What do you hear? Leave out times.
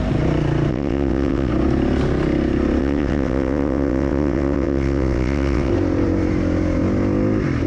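Enduro motorcycle engine running continuously under load, its pitch rising and falling again and again as the throttle is worked.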